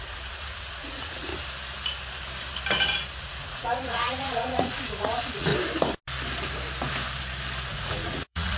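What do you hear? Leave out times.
Food sizzling in a steel wok while a metal spatula stirs, scraping and clicking against the pan.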